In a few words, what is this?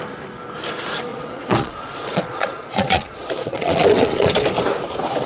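dashboard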